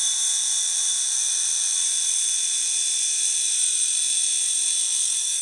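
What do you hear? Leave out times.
Compressed air hissing steadily from the air-bearing spindle of an end-mill sharpening fixture.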